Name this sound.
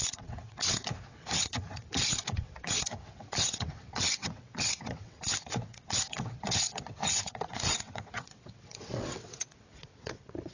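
ratchet wrench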